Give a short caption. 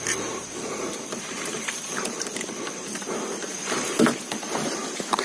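Baitcasting reel being wound, a faint irregular ticking, under a steady high-pitched whine.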